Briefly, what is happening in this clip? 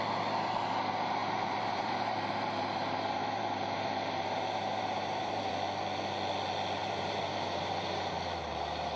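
John Deere 6910 tractor's six-cylinder diesel engine running steadily under field load.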